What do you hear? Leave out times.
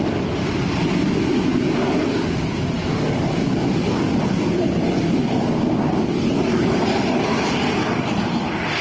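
AV-8B Harrier II's Rolls-Royce Pegasus turbofan at takeoff power: a loud, steady jet roar as the jet rolls, lifts off and climbs out.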